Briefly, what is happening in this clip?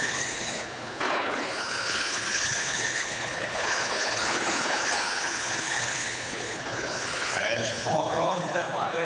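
Electric RC oval race trucks running laps, their motors and drivetrains giving a high whine that rises in pitch again and again as the trucks accelerate past.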